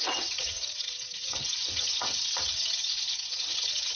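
Cumin seeds sizzling in hot butter and oil in a nonstick pan, with a steady high hiss. A wooden spatula stirs and knocks against the pan a few times.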